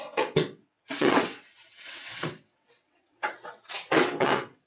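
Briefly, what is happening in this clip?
Metal hockey-card tin being handled and opened: scattered clicks, clinks and scrapes of the tin and its lid on a glass counter.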